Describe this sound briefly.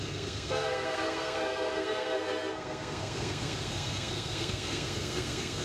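CSX freight train led by an EMD SD40-2 diesel locomotive sounding its horn for a grade crossing.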